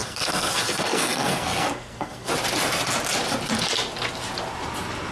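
A cardboard shipping box being opened by hand: packing tape torn and flaps pulled back, a run of irregular scraping and rustling strokes that dies down about four and a half seconds in.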